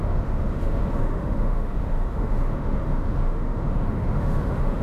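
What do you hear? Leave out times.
Car driving along a road: a steady low rumble of engine and tyre noise.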